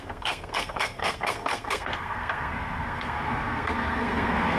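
Ratchet wrench clicking about four times a second for two seconds as it turns a windscreen bolt on the motorcycle's fairing. A steady garden-machinery motor then rises in the background.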